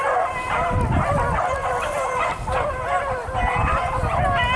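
A pack of beagles baying together on a rabbit's trail, many voices overlapping without a break: the hounds in full cry on the scent.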